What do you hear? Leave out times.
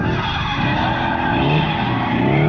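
Two BMW cars drifting: their engines rev up and drop back again and again, with tyres skidding and squealing.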